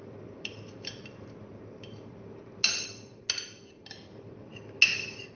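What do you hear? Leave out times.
A metal utensil clinking and scraping against a steel cooking pot of braised pork and eggs: scattered sharp clinks.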